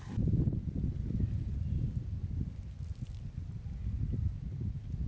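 Wind buffeting the microphone outdoors: an uneven low rumble that rises and falls, then cuts off suddenly at the end.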